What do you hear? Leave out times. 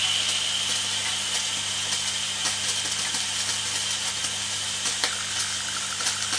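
Small toy steam engine running on saturated steam fed straight from the boiler: a soft steady steam hiss with light scattered clicks.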